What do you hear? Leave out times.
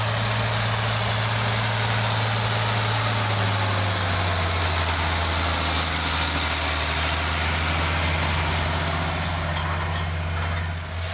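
International 1566 tractor's six-cylinder diesel engine running under load while pulling a rolling mulcher.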